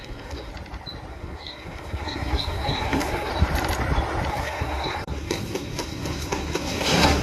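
Street ambience with a small engine running and short high chirps in the first half. The sound changes abruptly a little after five seconds and grows louder, with rapid clattering and knocks.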